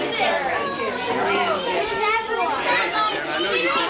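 Many children and adults talking and calling out at once in a crowded room, a steady babble of overlapping voices with high children's voices rising above it.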